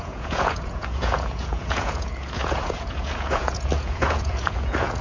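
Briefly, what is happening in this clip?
Footsteps crunching on a gravel driveway at a steady walking pace.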